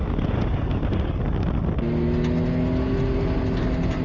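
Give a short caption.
Can-Am Maverick X3 side-by-side's engine running under way on a dirt trail, its pitch rising and falling with the throttle.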